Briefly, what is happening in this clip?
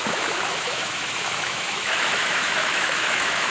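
Steady rush of running water.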